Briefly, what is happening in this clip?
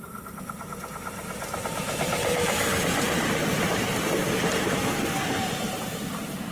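DB Class 442 (Bombardier Talent 2) electric multiple unit passing close at speed.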